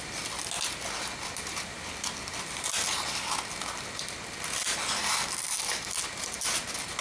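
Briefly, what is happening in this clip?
Folded paper origami units being handled and slotted together into a modular kusudama ball: irregular crisp rustles, crinkles and small clicks of paper.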